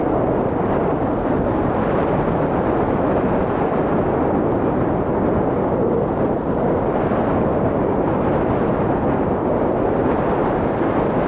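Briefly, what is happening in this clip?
Steady rush of airflow over the microphone of a camera mounted on a hang glider in flight, with slow swells in strength.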